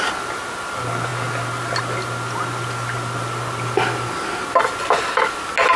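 Wooden spatula in a skillet of heating cream, making a few sharp knocks against the pan near the end. Before that it is mostly quiet, with a faint low hum for a few seconds.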